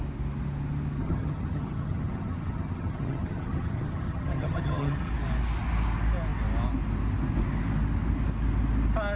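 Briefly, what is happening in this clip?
Van cabin on the highway.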